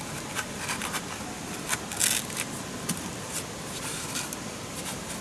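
A large curved knife shaving the skin off a small fruit in short, irregular scraping strokes, one stronger stroke about two seconds in.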